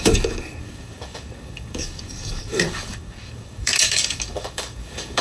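A plastic embroidery hoop being taken off a stitched piece: fabric and stabilizer rustling as the work is handled, then a short burst of sharp plastic clicks and clatter about three and a half seconds in, the loudest part, as the hoop comes free.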